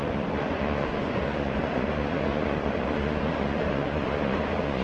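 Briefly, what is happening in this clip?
Union Pacific freight train rolling across a steel truss railroad bridge, a steady loud rumble of the cars passing without a break.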